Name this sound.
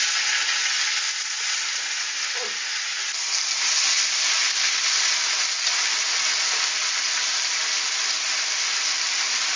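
frying food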